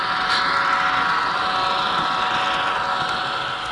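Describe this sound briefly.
HO scale model train running past close by.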